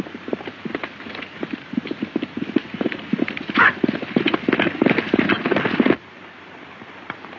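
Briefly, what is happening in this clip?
Old film soundtrack of a gunfight.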